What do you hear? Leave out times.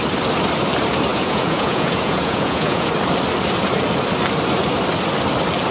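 Steady heavy rain.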